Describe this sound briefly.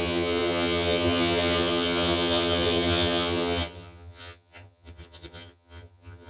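Scattered small clicks and metal handling knocks.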